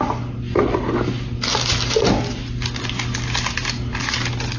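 Paper and cardboard packaging being handled: soft crinkling and rustling of a paper sleeve, with a few light taps of the box. The rustling is densest about two seconds in.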